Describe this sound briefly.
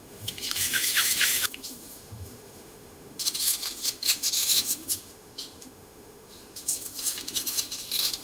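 Gloved hands rolling small cornstarch dough balls between fingers and palms and dusting them in cornstarch powder: soft rubbing and rustling of the gloves.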